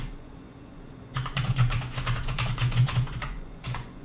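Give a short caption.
Typing on a computer keyboard in irregular bursts of keystrokes.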